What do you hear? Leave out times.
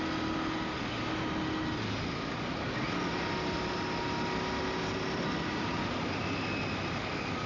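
Royal Enfield Interceptor 650's parallel-twin engine running on the move, its note slowly rising and falling with the throttle, over a steady rush of wind and road noise.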